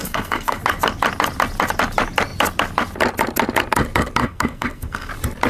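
Knife rapidly chopping shallots on a wooden cutting board, about five or six quick strikes a second, with a short break about five seconds in.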